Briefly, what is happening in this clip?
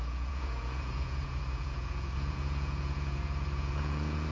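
Deutz six-cylinder 7.1-litre diesel engine of a tractor running steadily as it drives with a snowplow.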